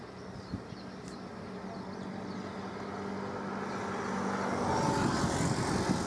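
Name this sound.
road traffic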